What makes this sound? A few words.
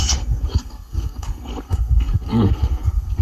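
chewing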